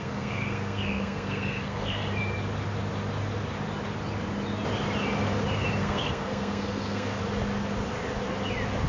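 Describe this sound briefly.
A freshly hived swarm of honey bees buzzing around the entrance holes of a top bar hive: a steady hum.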